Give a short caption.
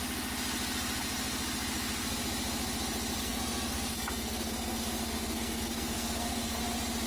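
Sawmill band saw running steadily as it rips a teak log lengthwise: a constant hum of the machine under the noise of the blade cutting through the wood.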